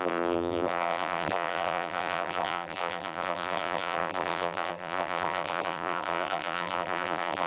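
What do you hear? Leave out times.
Metal lamp-base parts being unscrewed and handled on a steel table: continuous scraping, clicking and rattling of the threaded tubes, with a few louder metal knocks.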